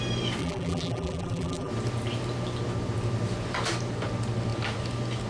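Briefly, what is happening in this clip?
Hands squeezing soft roasted tomatoes and pulling off their skins in a pan of juice: scattered wet squelches, small splats and ticks.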